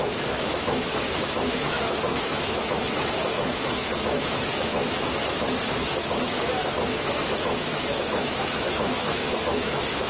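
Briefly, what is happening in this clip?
SS Shieldhall's 800 hp triple-expansion reciprocating steam engine running steadily at speed: a continuous steam hiss over a fast, even clatter from its moving rods and valve gear.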